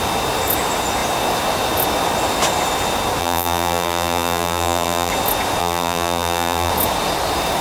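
Steady rural outdoor ambience: an even hiss with a faint steady high whine, and faint high ticks about every second and a half, one a little stronger about two and a half seconds in.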